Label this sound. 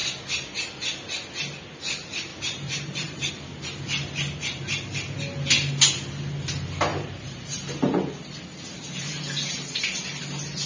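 scraping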